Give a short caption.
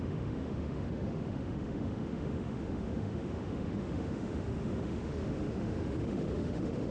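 Large ocean waves breaking and surf churning: a steady rush of water, deepest and strongest in the low end, that swells and eases a few times.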